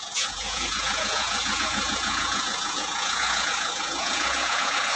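Truck engine running slowly as the truck is maneuvered, a low rumble under a steady hiss of street noise.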